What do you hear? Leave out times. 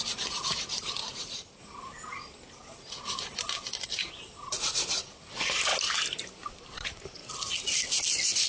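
A knife blade scraping the scales off a whole fish, a large catla for most of it, in fast, even, back-and-forth strokes. The scraping comes in several runs with short pauses between.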